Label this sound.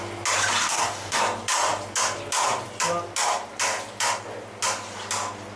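curd breaker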